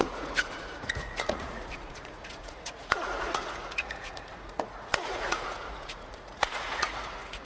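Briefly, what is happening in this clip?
Badminton doubles rally.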